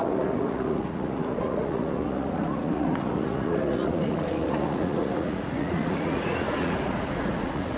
Fullmoon Nachtspaziergang Part V
Fullmoon on Istanbul, walking into Büyükdere Caddesi crossroads in Şişli.
23 October 2010, 22:26